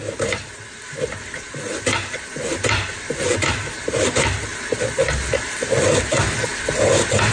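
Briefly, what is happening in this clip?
Kitchen knife slicing a peeled onion on a wooden cutting board.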